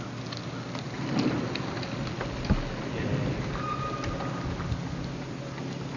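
A steady low mechanical hum under rumbling outdoor noise, with scattered sharp clicks, a single thump just before two and a half seconds in, and a short steady tone about three and a half seconds in.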